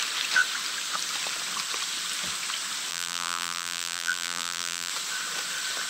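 Light rain falling on the water, a faint even hiss with scattered drop ticks. Two brief sharp sounds stand out, about half a second in and about four seconds in.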